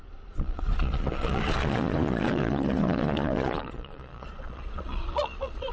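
A loud rush of splashing water lasts about three seconds, then stops, leaving the quieter noise of the water park with distant voices.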